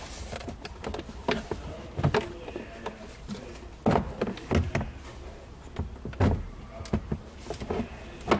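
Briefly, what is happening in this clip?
Plastic glove box being worked back into a Subaru dashboard: an irregular series of sharp clicks and knocks of hard plastic against the dash.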